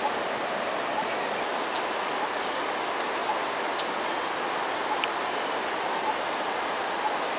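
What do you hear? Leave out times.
Steady outdoor background hiss with many short, high-pitched bird chirps scattered through it.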